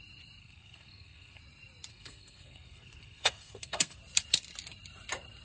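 A handful of sharp, irregularly spaced metallic clicks from a ratchet and socket being worked on a front differential mount bolt, bunched together a little past halfway, over a low steady rumble.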